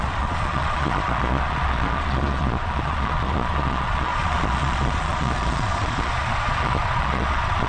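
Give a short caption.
Steady rushing wind noise on the camera microphone of a road bike ridden at race speed, with a constant whirring hum beneath it.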